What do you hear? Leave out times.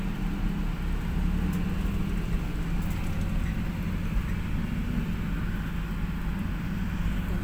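Steady low engine and road rumble heard inside a moving minibus cabin.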